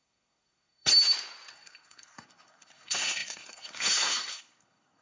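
Wooden target stand with hanging steel plates collapsing: a sudden crash with a high metallic ring about half a second in, scattered clattering, then two longer crashing rattles a couple of seconds later.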